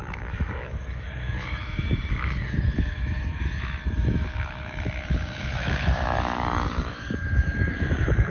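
Electric RC helicopter, a SAB Kraken 700 with a brushless motor, flying aerobatics: the spinning rotors whoosh and the motor whines, the pitch swinging up and down as it manoeuvres. Wind rumbles on the microphone throughout.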